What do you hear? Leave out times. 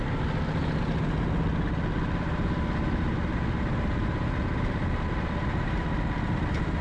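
Matchless Model X's big side-valve V-twin engine running steadily.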